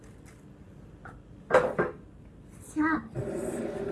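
A toddler's two short, loud shouts in quick succession about halfway through, then a held, open-mouthed voice near the end.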